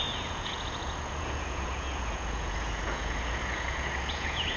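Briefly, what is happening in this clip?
Steady outdoor background hiss and low rumble on the water, with a few short chirping calls from birds and a faint steady high whine.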